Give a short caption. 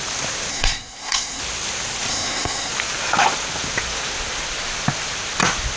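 Bolo knife striking husked coconuts to split them open for copra.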